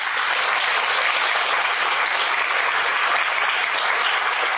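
Audience applauding: dense, steady clapping that starts all at once.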